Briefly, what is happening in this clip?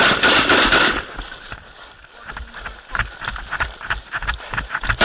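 Close automatic gunfire.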